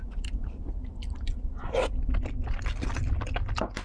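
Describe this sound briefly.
Eggshells of cooked eggs crackling and crunching as they are cracked and peeled by hand close to the microphone, a dense run of small crackles with a few louder crunches, over a low steady hum.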